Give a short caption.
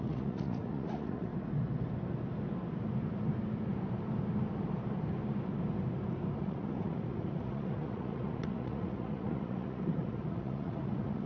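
Steady road and engine noise of a moving car, heard from inside the cabin.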